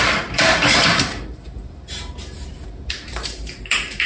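Plastic measuring spoons and a scoop clattering and rustling as they are handled and taken out of a storage cabinet. A few sharp clacks come in the first second and a half, then lighter scattered clicks.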